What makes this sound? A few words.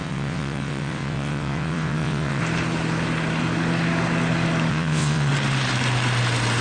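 outboard motor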